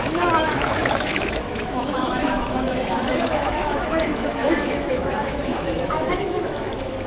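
Water running from a street-fountain tap, splashing over hands into a stone basin, with voices chattering in the background.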